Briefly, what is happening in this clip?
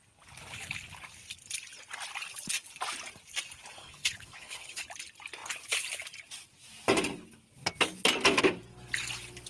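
Wet mud and water splashing and dripping, with scattered knocks.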